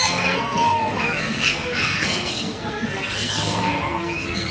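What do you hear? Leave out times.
Ducklings peeping: a busy mix of high chirps.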